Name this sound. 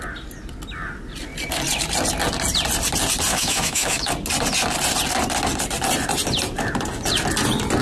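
scraping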